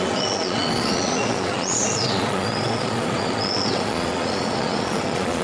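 Small birds chirping over faint outdoor background noise: a string of short, arched chirps repeating about every half second, the loudest about one and a half seconds in.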